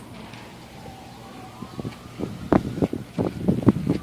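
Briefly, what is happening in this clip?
A siren in a slow wail.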